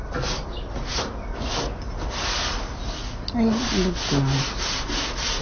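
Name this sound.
sweeping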